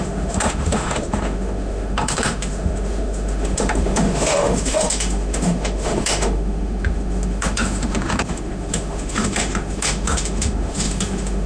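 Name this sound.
pliers and clamp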